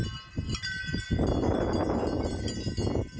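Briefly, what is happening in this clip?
Many high, overlapping chime-like ringing tones hold on steadily over uneven low gusts, likely wind on the microphone.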